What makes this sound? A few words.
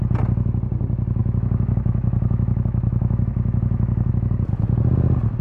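motorcycle exhaust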